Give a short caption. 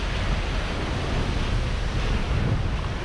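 Sea surf breaking against a limestone cliff, its hiss swelling and falling back with each wave, several times over. Heavy wind rumble on the microphone lies underneath throughout.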